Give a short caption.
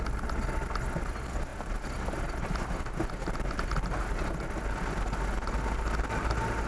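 Vehicle driving slowly along a rough dirt track, heard on board: a steady low engine and road rumble, with a thin whine that comes and goes.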